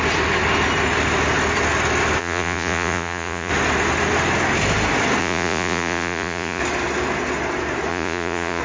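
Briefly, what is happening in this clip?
Crawler crane's diesel engine running steadily.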